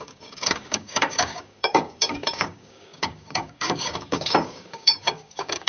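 Homemade flat steel holding wrench being worked onto the 50 mm hex of a Honda D17A crankshaft pulley: a quick, irregular run of metal clinks and scrapes as it is wiggled to seat fully on the hex.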